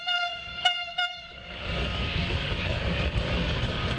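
Electric locomotive horn giving a few short single-note toots in the first second and a half, then the steady rumble and wheel noise of an electric locomotive rolling along the station tracks.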